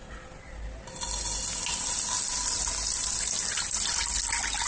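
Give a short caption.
Water poured in a steady stream into an empty nonstick pan, splashing on the pan's surface.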